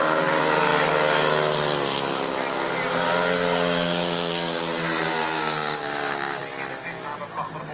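Speedway motorcycles' 500 cc single-cylinder methanol engines racing past at full throttle around the oval. The engine note climbs and then falls away, getting quieter in the last couple of seconds.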